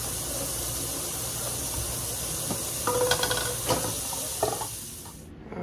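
A steady rushing hiss, with a brief voice a little past the middle. The hiss cuts off suddenly near the end.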